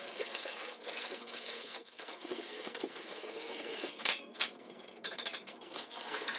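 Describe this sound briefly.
Old hand saw rip-cutting lengthwise through a log.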